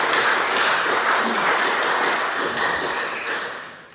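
A congregation applauding, the clapping dying away near the end.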